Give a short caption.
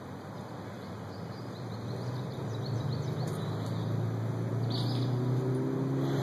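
Outdoor background hiss with a few faint bird chirps.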